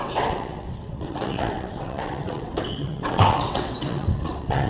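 Squash rally: the ball smacking off rackets, walls and the wooden floor in quick irregular hits that ring in the enclosed court, with short shoe squeaks on the floorboards. The loudest hit comes about three and a half seconds in.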